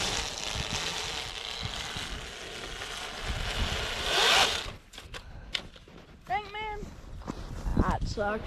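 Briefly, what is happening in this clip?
Snow crunching under boots and clothing rustling close to the microphone as someone walks through snow.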